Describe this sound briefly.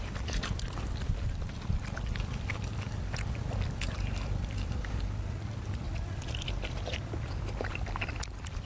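Close-up eating sounds of soft stewed pork being chewed and pulled apart by hand: wet chewing, lip smacks and sticky clicks that come irregularly throughout.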